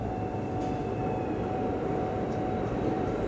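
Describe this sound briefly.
Shinkansen track-maintenance train's flatcars rolling slowly past, a steady rumble of wheels and running gear with a faint steady whine over it.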